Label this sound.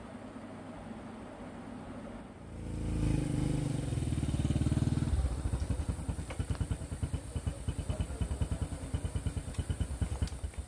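engine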